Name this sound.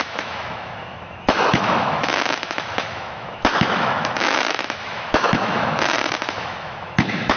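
firework cake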